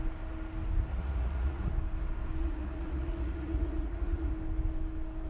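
Boeing 777-200ER airliner's jet engines running as it rolls out along the runway after landing: a steady low rumble with a steady humming tone over it.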